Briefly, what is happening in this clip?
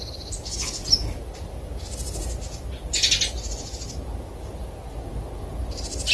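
Small wild songbirds chirping and calling in scattered short bursts.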